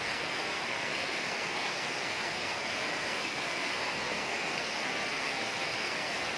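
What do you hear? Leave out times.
Steady rush of water from a rocky mountain stream and small waterfall.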